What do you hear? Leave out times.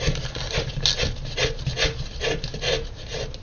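Leather lace rubbing and scraping as it is pulled through a hole in a dried gourd's rim and drawn tight through the braid. The scrapes come in quick, irregular strokes, thinning out later, with a few sharper taps as the hands handle the hard gourd shell.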